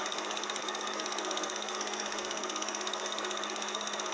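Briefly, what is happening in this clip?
Film projector running: a steady mechanical whir with a constant hum and hiss that does not change.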